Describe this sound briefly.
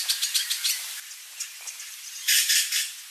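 Wild birds calling in short, sharp, high notes.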